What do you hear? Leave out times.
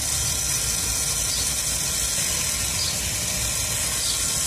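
Steady sizzling hiss from meat juices and fat dripping onto hot charcoal under a rotisserie-spit roast, with faint light crackles now and then over a low steady hum.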